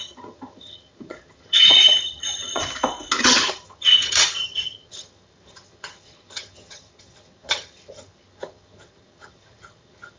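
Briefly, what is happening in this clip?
Flathead screwdriver working out the faceplate screws of a plug socket: scattered small metallic clicks and scrapes of the blade in the screw heads.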